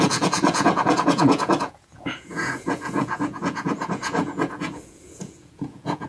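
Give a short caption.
A coin scraping the coating off an FDJ Millionnaire scratch card in rapid back-and-forth strokes.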